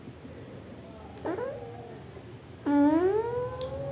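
A cat meowing twice: a short call about one and a half seconds in, then a longer meow that rises in pitch about three seconds in.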